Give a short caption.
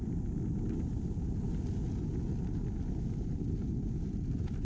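Wind buffeting a GoPro's microphone as a snowboarder rides downhill at speed: a steady, loud low rumble.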